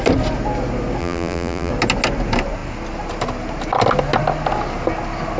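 A handful of sharp clicks and knocks: one loud click about a third of half a second in, two more about one and a half seconds in, a quick cluster about three and a half seconds in and a last one about four and a half seconds in, over a low steady background.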